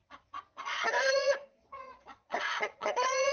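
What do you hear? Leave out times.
Bangkok game rooster calling loudly and repeatedly.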